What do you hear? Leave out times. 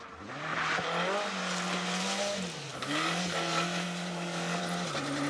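Renault Clio rally car's engine at high revs as it drives past on a dirt stage, its pitch rising and dropping several times with gear changes and lifts off the throttle.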